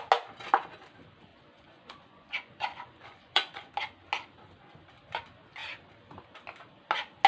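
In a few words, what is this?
spoon and pan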